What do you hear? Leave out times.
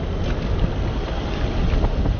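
Wind buffeting the microphone, with a low steady hum underneath.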